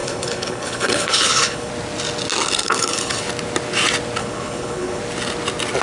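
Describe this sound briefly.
Small scissors cutting through a paper index card: irregular snips and scraping of the blades through the card, with occasional sharp clicks.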